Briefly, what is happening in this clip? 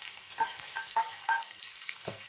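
Minced garlic dropped into hot oil in an aluminium wok, sizzling steadily, with a wooden spoon knocking and scraping against the pan as it is stirred. The sizzle slowly dies down.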